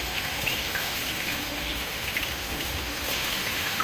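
Dough dumplings deep-frying in hot oil in a large pot: a steady sizzle with many small crackles.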